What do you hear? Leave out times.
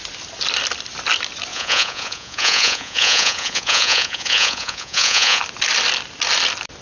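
Clams in their shells being stirred in a metal wok with a spatula, the shells clattering and scraping against the pan in repeated bursts.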